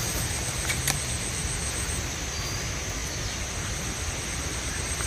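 Steady high-pitched insect chorus over a low rumble, with a couple of faint clicks, one about half a second in and one near the end.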